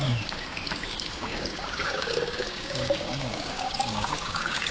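Running water trickling and pouring steadily, the flow of a small mountain stream.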